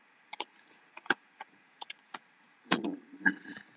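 About eight sharp, scattered computer clicks over the first three seconds, then a brief low hum of a man's voice near the end.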